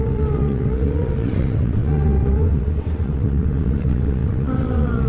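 Car on the move heard from inside the cabin: a steady, heavy rumble of road and wind noise, the wind coming in from outside. A voice draws out a few long, sliding notes over it, near the start, about two seconds in and near the end.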